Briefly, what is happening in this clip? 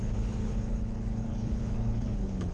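Fiat Ducato camper van's engine running hard under way, heard from inside the cab over road and wind noise. The engine note holds steady.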